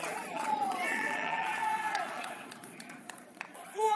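Footballers' voices shouting in celebration of a goal: two long, drawn-out shouts, then a few sharp knocks near the end.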